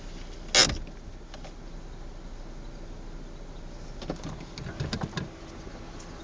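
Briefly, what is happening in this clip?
Car running, heard from inside the cabin as a steady low rumble, with a few sharp clicks and knocks.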